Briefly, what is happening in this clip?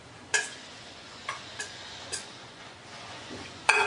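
A metal spoon stirring and clinking against a stainless steel bowl as beaten egg is mixed into a bread-crumb mixture.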